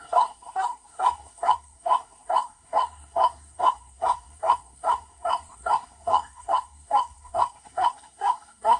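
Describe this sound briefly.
White-breasted waterhen calling.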